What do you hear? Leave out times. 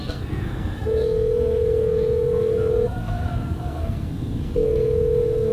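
Telephone ringback tone heard through a mobile phone while a call is placed.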